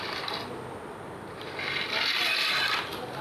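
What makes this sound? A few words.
hand mixing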